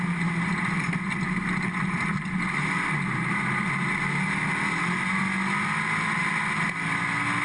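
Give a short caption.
Dirt-track race car's engine running hard, heard close from a camera on the car, with tire and wind noise.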